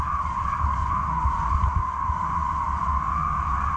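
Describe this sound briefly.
Kite line humming in the wind: a steady whine that wavers slightly in pitch, over low wind buffeting on a microphone mounted on the line.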